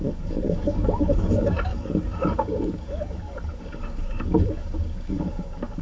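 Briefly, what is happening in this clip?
Water splashing and lapping against a small sailing dinghy's hull as it moves.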